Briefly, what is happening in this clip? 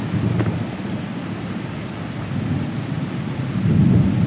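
Steady rain falling through trees during a thunderstorm.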